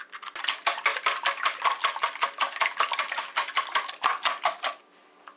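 Eggs being beaten in a stainless steel bowl: a utensil clinking rapidly against the metal bowl, about six strokes a second, stopping about four and a half seconds in.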